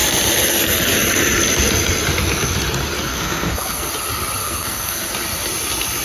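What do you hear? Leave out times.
On30-scale model steam locomotive running on plastic-roadbed snap track: the whir of its small electric motor and the rattle of its wheels on the rails.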